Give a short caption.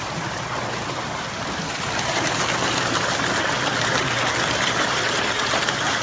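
Water splashing and churning as a mass of fish thrash at the surface in a net beside a boat.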